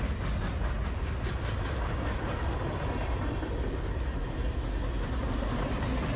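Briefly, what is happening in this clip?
Freight cars (boxcars and a tank car) rolling past: a steady rumble of steel wheels on rail.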